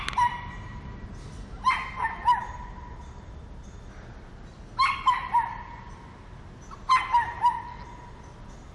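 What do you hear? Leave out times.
Teacup poodle yapping at a cat.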